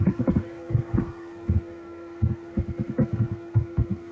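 Computer keyboard being typed on in quick, irregular runs of dull, low taps, about a dozen keystrokes, over a steady electrical hum.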